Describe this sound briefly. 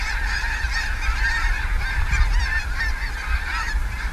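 A large flock of snow geese calling overhead.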